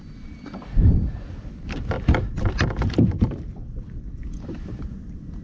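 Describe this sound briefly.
Knocks, clicks and thumps on the plastic hull of a sit-on-top kayak as a landing net holding a bonefish and a phone are handled on the deck.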